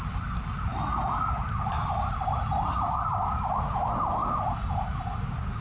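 An emergency-vehicle siren in the distance, its pitch rising and falling rapidly over and over, starting about half a second in and fading out near the end, over a steady low rumble.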